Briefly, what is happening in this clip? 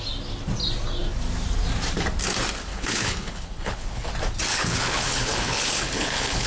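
Large metal roasting tray scraping across the oven floor and clanking as it is pulled out of a brick oven.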